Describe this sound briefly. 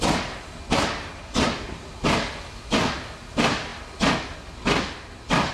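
NSW C38-class steam locomotive 3801 working hard at walking pace.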